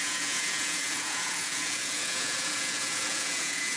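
Flux-cored arc welding (FCAW) on carbon steel plate in the vertical 3G position: the arc burning with a steady hiss and spatter.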